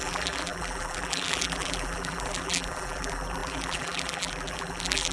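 Steady outdoor background noise with a few faint, scattered bird chirps.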